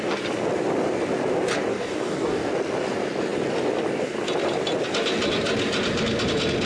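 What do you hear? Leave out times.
Heavy diesel machinery running steadily: a Kobelco crawler excavator working and a loaded ten-wheel dump truck pulling away, with scattered metallic clanks and rattles.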